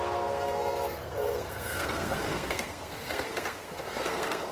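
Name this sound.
passenger train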